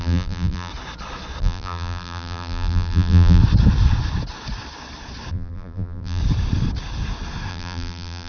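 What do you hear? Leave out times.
Aerosol can of degreaser hissing as it is sprayed over a clogged lawn mower air filter, in long bursts with a few short breaks between them. A couple of low rumbles from handling are heard along with it.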